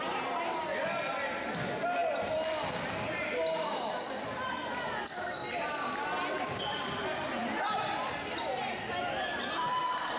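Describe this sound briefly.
A basketball dribbled on a hardwood gym floor during play, with players' and spectators' voices and shouts going on throughout, reverberating in a large gymnasium.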